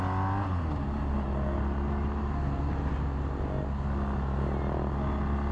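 BMW R1250GS boxer-twin motorcycle engine heard from the rider's seat: its revs drop about half a second in as the throttle is eased, then it runs steadily at low speed in town traffic.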